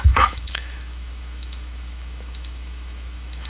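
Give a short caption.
Computer mouse clicking.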